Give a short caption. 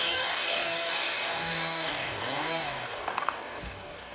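Chainsaw cutting into a cedar trunk at a steady high speed.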